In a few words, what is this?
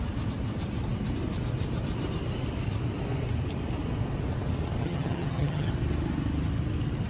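traffic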